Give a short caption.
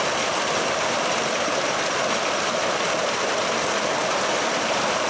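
Steady rushing background noise with no separate events or changes.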